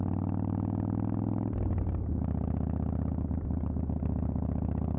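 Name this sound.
motorcycle exhaust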